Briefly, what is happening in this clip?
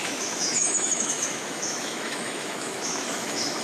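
Rainforest ambience.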